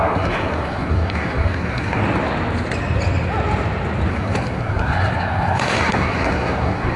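Badminton rally: sharp racket strikes on the shuttlecock, the loudest a pair of quick cracks about five and a half seconds in, with short squeaks of court shoes on the mat, over background chatter in the hall.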